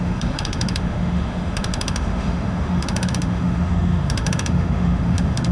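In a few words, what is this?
fishing reel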